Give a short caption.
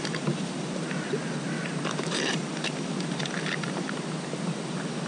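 Plastic packet of dry rice crinkling and crackling as it is handled and opened.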